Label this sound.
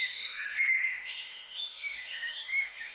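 birds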